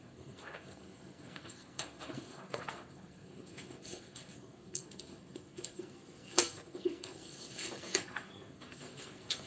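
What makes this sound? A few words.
handling noise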